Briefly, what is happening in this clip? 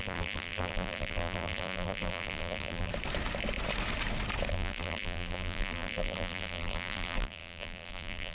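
Bicycle tyres rolling fast over loose gravel: a dense crackle of stones under the wheels over a low wind rumble on the microphone.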